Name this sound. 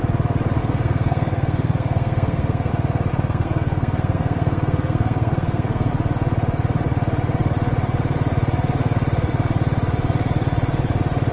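motorcycle engine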